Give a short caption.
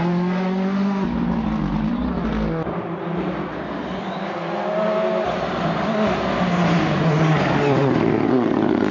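Ford Fiesta R5 rally car's turbocharged four-cylinder engine revving hard at full race pace, its pitch repeatedly climbing and dropping through gear changes and corners.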